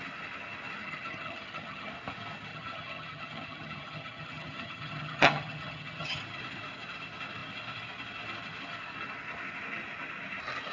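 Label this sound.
ladle and pan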